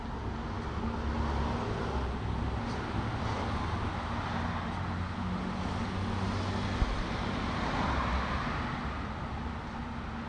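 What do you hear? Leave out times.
City street traffic: cars passing one after another, their tyre and engine noise swelling and fading, over a steady low engine hum.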